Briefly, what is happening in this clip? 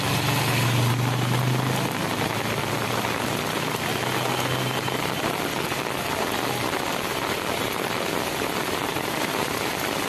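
Heavy rain falling on a paved road, a steady hiss throughout.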